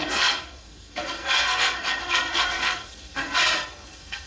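Metal spatula scraping across the steel top of a Blackstone griddle in about four rasping strokes, loud enough to draw complaints.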